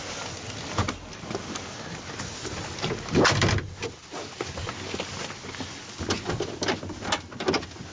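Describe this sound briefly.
Handling noises from the Unimog cab's door fittings over a steady background noise.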